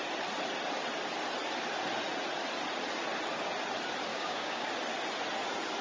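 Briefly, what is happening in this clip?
A large congregation praying aloud all at once: a steady, dense wash of many voices in which no single voice stands out.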